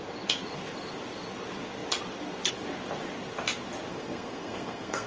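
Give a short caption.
A person eating grilled goat meat.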